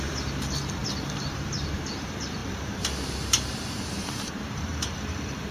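Moto Guzzi V7 Classic's air-cooled 744 cc transverse V-twin idling steadily, with birds chirping through the first half and a few sharp clicks.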